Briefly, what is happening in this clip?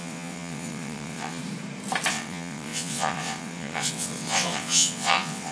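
Large kitchen knife chopping a green pepper on a wooden chopping board: irregular runs of sharp knocks as the blade hits the board, over a steady low hum.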